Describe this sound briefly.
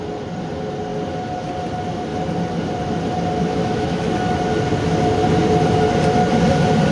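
GB Railfreight Class 92 electric locomotives passing, a steady electrical whine of several tones over the rumble of wheels on rail.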